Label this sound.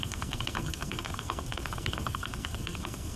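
keyboard typing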